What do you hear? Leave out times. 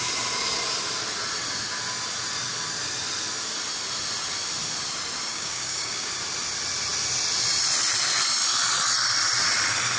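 H0-scale model train, a Piko ST44 diesel locomotive hauling coal wagons, running on sectional track with a steady whirring hiss of motor and wheels.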